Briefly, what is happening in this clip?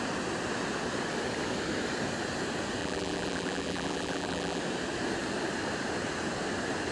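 Steady rush of river water pouring over a low dam weir.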